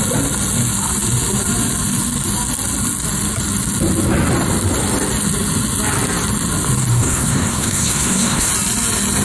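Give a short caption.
Pieces of meat sizzling on a hot iron grill grate and cast-iron serving plate: a steady frying hiss.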